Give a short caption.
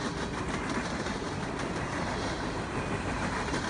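Freight cars of a CSX mixed freight train rolling steadily past close by: a constant rumble and rattle of steel wheels on rail, with frequent sharp clicks and knocks as the wheels pass.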